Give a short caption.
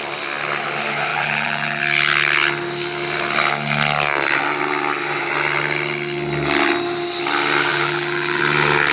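Electric Align T-Rex 700E Pro DFC RC helicopter in flight.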